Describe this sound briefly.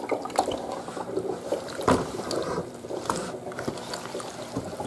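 Soaking-wet shirts being handled and lifted out of a utility sink, with water dripping and splashing off the fabric.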